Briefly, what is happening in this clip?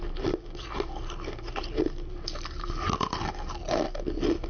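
Close-miked crunching and chewing of crunchy sweet food.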